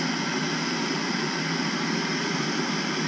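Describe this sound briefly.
Handheld gas torch burning with a steady hiss, its flame held on a copper water pipe to heat the joint for soldering.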